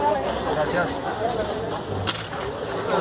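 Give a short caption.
Indistinct voices of people talking nearby.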